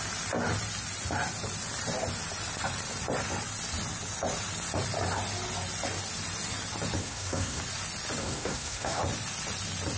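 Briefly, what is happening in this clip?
Boiled Maggi noodles and vegetables sizzling in a non-stick frying pan as they are stir-fried with a spatula. A steady frying hiss runs under irregular scrapes and knocks of the spatula against the pan.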